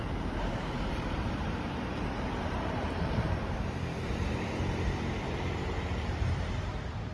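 Steady city street traffic: cars running past on the road, a dense rumble with no single event standing out. It drops down near the end.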